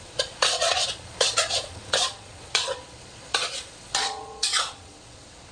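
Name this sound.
wok stirring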